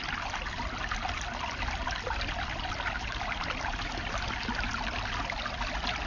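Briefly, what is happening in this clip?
Shallow stream trickling and babbling over stones, a steady rush of water, over a low rumble.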